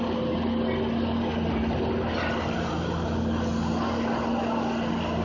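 New Holland skid steer's diesel engine running with a steady hum.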